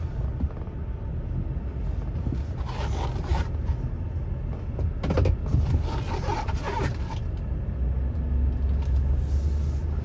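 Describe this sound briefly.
2008 Chevrolet Avalanche pickup driving slowly, heard from inside the cab.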